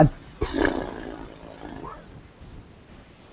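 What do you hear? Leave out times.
A man's voice: a short hesitant "I".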